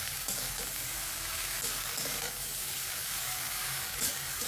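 Cut water lily stems frying in a kadhai on full flame with a steady sizzle, while a spatula stirs them, scraping and knocking against the pan every second or so.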